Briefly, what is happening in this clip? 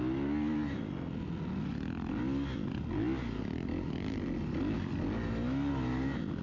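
Off-road vehicle engine revving up and dropping back again and again, loud throughout.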